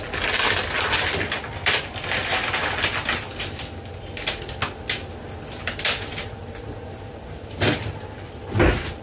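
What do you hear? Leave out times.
Kitchen handling sounds: scattered light knocks and clicks of a bowl and utensils being moved and set down.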